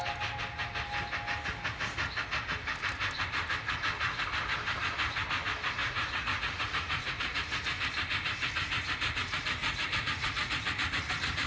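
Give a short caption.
LNER A4 Pacific 60009 Union of South Africa approaching under steam: a rapid, even exhaust beat that grows steadily louder.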